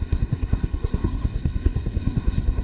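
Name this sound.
rooster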